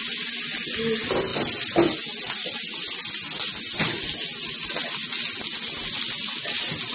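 Steady high hiss of pancake batter frying on a hot griddle.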